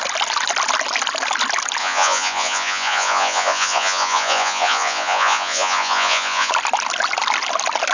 Soundscapes > Nature
Murmel Stream Small Water
creek, river, stream, Water, waterstream